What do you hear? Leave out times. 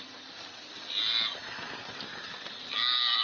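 Recorded farm-animal calls from sound units in model railway wagons: cattle mooing and sheep and goats bleating, overlapping one another.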